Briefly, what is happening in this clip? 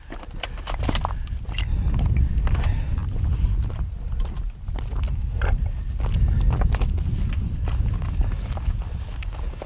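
Footsteps of people walking quickly through dry grass and over stony ground: irregular crunches, scuffs and clicks of boots on stones and brush. Under them runs a strong low rumble of wind buffeting a moving handheld microphone.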